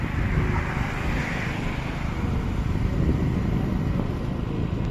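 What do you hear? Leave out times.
Steady low rumble of a moving road vehicle with wind buffeting the microphone, as heard by a rider in the open air.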